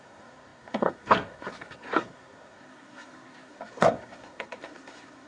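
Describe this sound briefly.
Trunk lid of a BMW E21 being unlatched and opened.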